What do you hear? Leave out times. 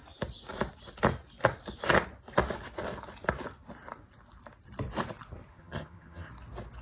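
Husky eating tuna from a small metal tin: soft wet eating sounds with many short, irregular clicks.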